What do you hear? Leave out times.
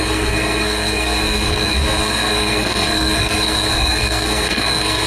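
Steady low rumble and hiss of outdoor background noise.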